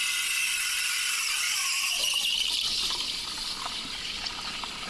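Espresso machine steam wand hissing steadily in a stainless steel pitcher of milk, steaming and frothing it for latte art. A high tone in the hiss grows stronger after about two seconds.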